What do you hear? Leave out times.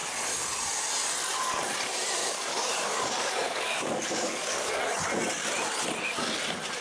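Radio-controlled model race cars running on the track, their small motors whining and rising and falling in pitch as they accelerate and brake, with scattered knocks.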